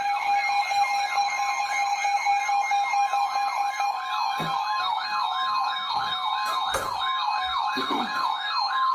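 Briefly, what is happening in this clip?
Several Midland NOAA weather radios sounding their alert for a flash flood warning.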